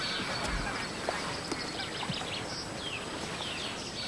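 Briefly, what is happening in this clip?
Outdoor ambience.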